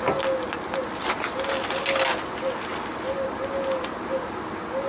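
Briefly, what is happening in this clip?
Scattered rustles and a few knocks as a person shifts about and reaches for something. A faint wavering hum sits underneath.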